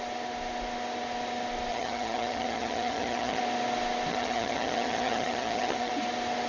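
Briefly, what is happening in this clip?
Pelonis disc furnace space heater running: its fan blows a steady airy rush over a constant motor hum, slowly growing louder.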